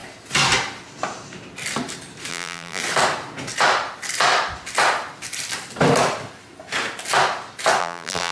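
A knife chopping celery on a cutting board, in crunchy strokes. There are a few scattered cuts at first, then a steady run of about two cuts a second from about two and a half seconds in.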